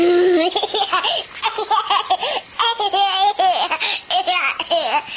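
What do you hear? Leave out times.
A toddler girl laughing in repeated high-pitched fits of giggling, in short choppy bursts.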